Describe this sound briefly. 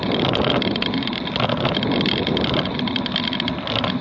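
Continuous rumble and rattle of a bicycle rolling slowly over a concrete street, with small knocks throughout.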